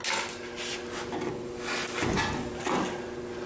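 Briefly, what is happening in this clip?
Gasket scraper scraping and prying along the edge of a fiberglass car door skin: irregular scrapes and sharp clicks.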